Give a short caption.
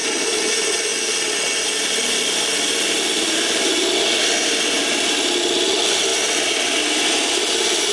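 Cordless drill with a RotoZip tile-cutting bit boring through a wall tile.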